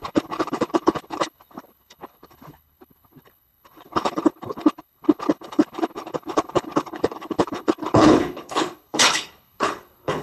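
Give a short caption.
Suzuki RM250 two-stroke dirt bike being kick-started with the choke on.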